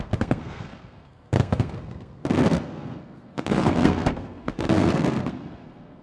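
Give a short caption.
Aerial fireworks display.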